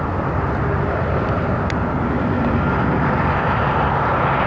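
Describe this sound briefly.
Boeing 737 turbofan engines on final approach, gear down, passing low overhead.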